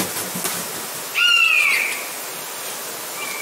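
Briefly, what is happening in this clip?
Common buzzard calling.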